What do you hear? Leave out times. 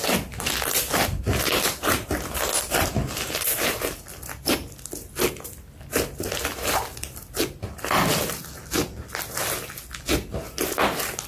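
Hands stretching, folding and squeezing a sticky slime mixed with foam beads: dense crackling, with sharp sticky pops and clicks.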